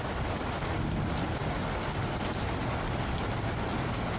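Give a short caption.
Steady rain falling, a dense even hiss with a fine patter of drops.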